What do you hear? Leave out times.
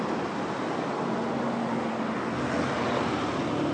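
Steady road-traffic noise from cars and a small van driving past, with a faint engine hum now and then.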